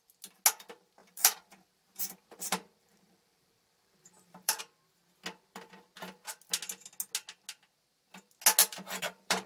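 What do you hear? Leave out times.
Metal parts of a cylinder lawnmower reel and a round metal base knocking and clinking together as they are handled and fitted on a steel workbench. The clanks come irregularly.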